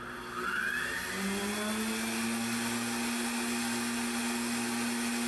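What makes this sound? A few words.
spindle motor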